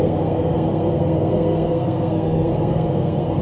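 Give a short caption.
Proline microwave oven running: a steady hum of several low tones with its fan noise beneath.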